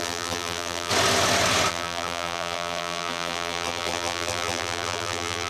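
L5P Duramax 6.6-litre V8 turbodiesel idling steadily, an even low running rhythm with no change in speed.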